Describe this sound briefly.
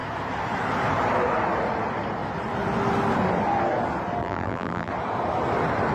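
Road traffic passing close by.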